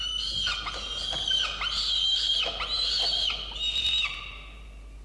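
Peregrine falcon chick calling: a run of about five loud, drawn-out, piercing wails, several of them dropping sharply in pitch at the end, the begging call of a nestling.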